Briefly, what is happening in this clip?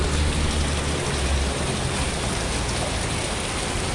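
Steady rain falling.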